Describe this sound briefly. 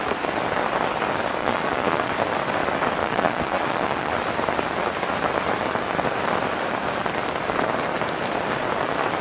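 Steady monsoon rain falling on a wet paved lane and the walls and trees beside it, a continuous even hiss. Short high falling chirps cut through now and then.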